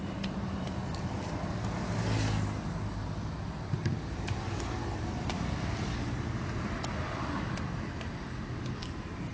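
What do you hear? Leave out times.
Steady road traffic running past, with repeated sharp knocks of a knife chopping into palmyra palm fruit husks.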